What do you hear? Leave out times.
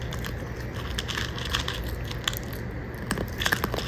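Young raccoon chewing small, dry, crunchy snack pieces: a rapid, irregular scatter of faint crunches over a steady low hum.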